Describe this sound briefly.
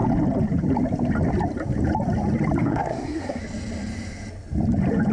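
Scuba diver breathing through a regulator underwater.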